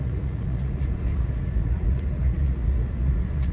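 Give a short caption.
Steady low rumble inside a Volvo B5LH hybrid double-decker bus, from its engine and running gear.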